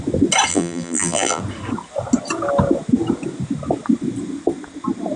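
Close-up eating sounds: a man chewing with wet mouth noises, with a few sharp clicks about a second and a second in.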